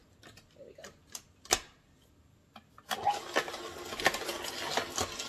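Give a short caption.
Nama J2 cold-press juicer: a few clicks and a sharp knock as the hopper lid is closed.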